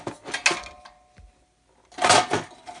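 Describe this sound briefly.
A satellite receiver's plastic front cover being worked loose from its metal chassis and handled: a series of clicks, snaps and clattery knocks.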